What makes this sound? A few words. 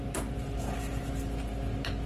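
hand tools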